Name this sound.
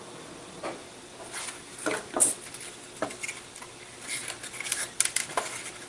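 wooden model parts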